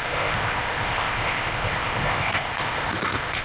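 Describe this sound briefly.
Metal spoon stirring chicken pieces in a liquid marinade in a bowl: scattered clicks and light knocks of the spoon against the bowl and wet sloshing of the sauce.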